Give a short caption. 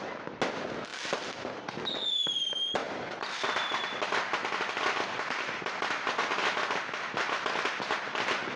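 Aerial fireworks crackling: a dense, unbroken run of rapid sharp pops that goes on without pause.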